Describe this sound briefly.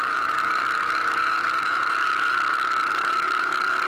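BMW R1200GS Adventure motorcycle's boxer twin engine running at a steady highway cruise, its note drifting slightly up and down. A loud, steady high-pitched hum sits over it.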